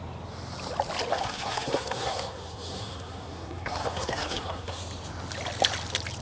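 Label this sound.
fish splashing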